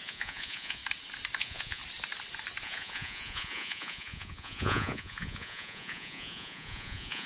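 Aerosol spray can hissing steadily as it sprays a gloss coat onto a bike frame, with a dull low thump about five seconds in.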